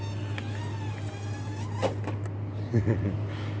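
Hubsan X4 H107D+ micro quadcopter's motors whining with small wavering shifts in pitch, then a click about two seconds in as it touches down, after which the whine fades out.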